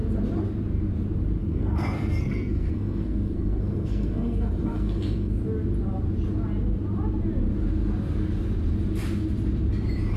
soundmap: köln/ nrw
brummen von kühlaggregaten, kundengespräch und kundenhusten, morgens
project: social ambiences/ listen to the people - in & outdoor nearfield recordings